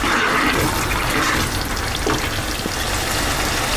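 Thick masala gravy sizzling in a pan while being stirred, with two scraping spoon strokes in the first two seconds, then a steady low sizzle.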